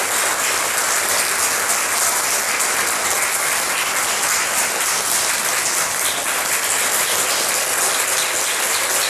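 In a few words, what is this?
audience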